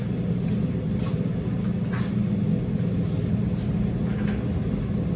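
A steady low machine hum, with a few faint taps.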